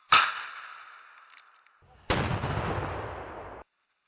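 A sharp, loud bang from a blast-simulation charge about a third of a second in, dying away over about a second and a half. A second sudden burst of heavy noise follows about two seconds later and cuts off abruptly.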